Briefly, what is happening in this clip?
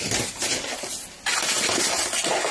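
Plastic and paper packaging crinkling and rustling as small items are handled and pulled out of their wrappers, in several bouts with short pauses between.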